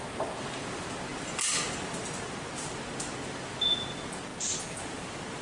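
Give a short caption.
Sparse sharp clicks and knocks in a small, quiet room.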